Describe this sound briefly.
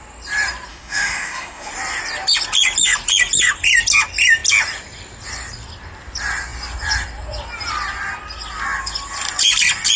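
Birds chirping and calling outdoors.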